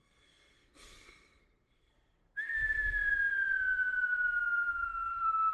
Sound effects > Natural elements and explosions
FRWKRec-Blue Snowball Microphone, CU Skyrockets Whistling, Reverberant Nicholas Judy TDC
Skyrockets whistling with reverb.